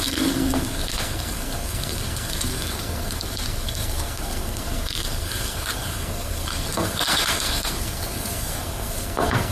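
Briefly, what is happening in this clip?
Close hand-handling sounds of a fern being repotted: rustling leaves, crumbling potting soil and crinkling packing paper. Scattered short crackles and knocks run through it.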